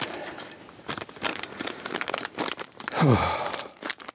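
Plastic bag of cable ties crinkling and rustling as it is handled. About three seconds in comes a short sigh that falls in pitch.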